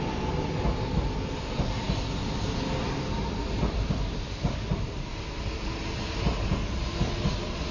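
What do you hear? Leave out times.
E4 series MAX double-decker Shinkansen pulling away from the platform.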